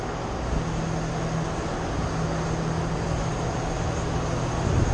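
A steady low hum over a constant hiss of background noise, with a short low thump about five seconds in.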